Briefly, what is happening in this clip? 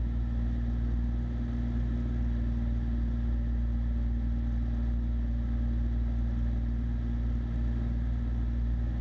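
Cessna TU-206D's turbocharged piston engine and propeller droning steadily in flight, heard inside the cabin, with a constant pitch and no change in power.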